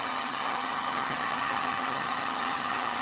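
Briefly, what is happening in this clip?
Electric heat gun running steadily: a rush of hot air over a steady motor hum as it shrinks heat-shrink tubing over a wire splice.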